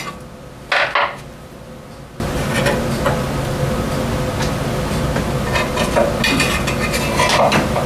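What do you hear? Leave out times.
Metal clicks and knocks from hands working on a band saw's metal table.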